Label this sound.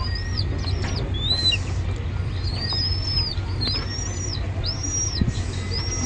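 raptor chick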